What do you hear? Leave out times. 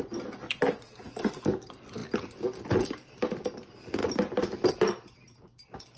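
Cardboard box and plastic packaging of a new headset being handled and pulled open: an uneven run of rustles, scrapes and small clicks.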